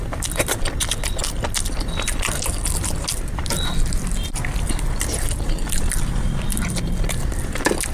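Close-up eating sounds: biting and chewing with many quick wet mouth clicks and crunches, played back at double speed. A single louder click near the end.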